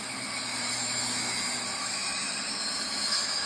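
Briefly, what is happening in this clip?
Benchtop table saw starting up suddenly and ripping a thin strip off an old weathered 4x4 post, the blade whining under the cut.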